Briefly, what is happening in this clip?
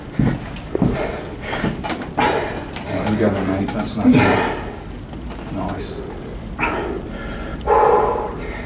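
Indistinct voices with scattered knocks and clanks from plate-loaded gym machines as a lifter moves onto the next machine and settles into it.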